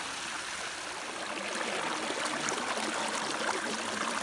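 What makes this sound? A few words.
stream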